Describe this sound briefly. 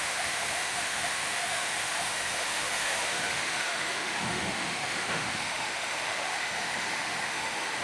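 Horizontal band sawmill running, its band blade sawing lengthwise through a large timber slab as the carriage travels along the rails: a steady, even noise.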